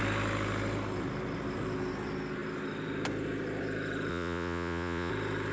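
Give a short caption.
Yanmar 4TNV98 four-cylinder diesel engine of a 35 kVA silent generator set running steadily at its normal governed speed.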